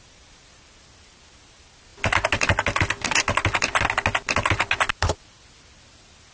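Fast typing on a computer keyboard, starting about two seconds in and lasting about three seconds, ending with one harder keystroke.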